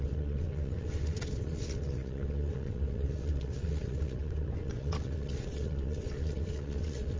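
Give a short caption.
Steady low rumble of a vehicle heard from inside the cabin, with a few faint small clicks and rustles.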